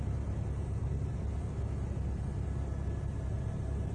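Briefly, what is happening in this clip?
Aircraft engine running steadily in flight, a constant low drone with faint higher tones that come and go.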